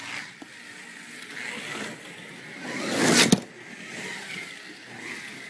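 Slot car's small electric motor whining as it laps the track, its pitch rising and falling, with a loud close pass about three seconds in that cuts off suddenly.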